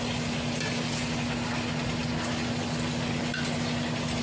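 A metal spoon clinking against a wok and a plate as stir-fried tofu is dished out: a short clink about a second in and a louder one later, over a steady low hum.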